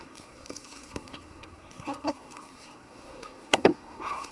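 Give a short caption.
Food-prep knocks from a kitchen knife on a wooden cutting board and raw pork being handled into an enamel bowl: a handful of sharp, separate knocks.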